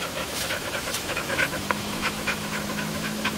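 A dog panting faintly, a quick even rhythm of short breaths at about three to four a second: the dog is panting in the heat.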